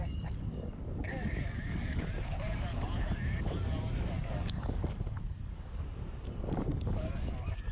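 Airflow buffeting the camera microphone on a tandem paraglider in flight: a dense, steady low rumble of wind noise.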